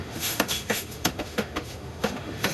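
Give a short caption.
Heavy fish-cutting knife chopping a large fish into pieces on a wooden log block.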